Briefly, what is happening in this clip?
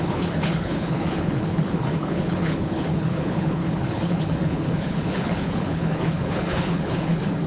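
A steady hum with a constant hiss over it, holding at one level throughout.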